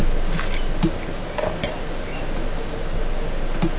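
Computer mouse clicking: a few sharp, scattered clicks over faint room hum.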